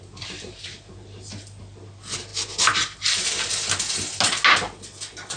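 A kitchen knife, not as sharp as it might be, sawing through a tomato on a plastic cutting board: faint scraping at first, a rasping cut of about a second, then one sharp knock of the blade on the board near the end. A low steady hum runs underneath.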